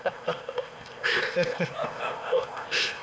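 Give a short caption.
A man's laughter dying away in short breathy pulses after a joke.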